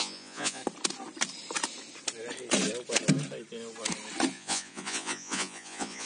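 A freshly caught palometa flopping in the bottom of a boat: quick, irregular slaps and knocks as its body hits a cap and the boat's floor.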